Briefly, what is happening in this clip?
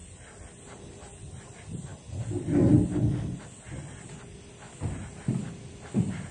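Gravity-feed airbrush hissing steadily as it sprays white paint onto a plastic RC car body.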